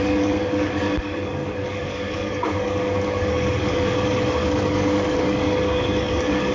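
Drill press motor running steadily as its bit drills through a leaf-spring leaf, hard spring steel that is difficult to drill, with a couple of sharp clicks about one and two seconds in.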